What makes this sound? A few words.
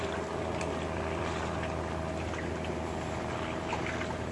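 boat engine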